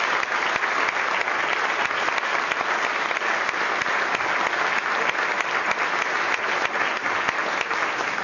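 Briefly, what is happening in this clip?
Concert audience applauding.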